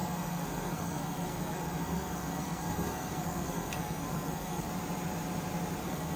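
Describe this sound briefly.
Miyano BNE-51SY CNC lathe running with a steady machine hum.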